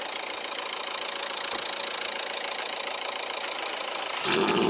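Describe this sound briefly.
Car engine idling steadily.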